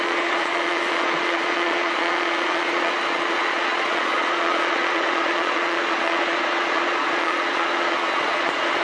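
Steady whir of the blower on a bucket bean cooler drawing air through freshly roasted coffee beans, with a constant low hum under it. It fades out near the end.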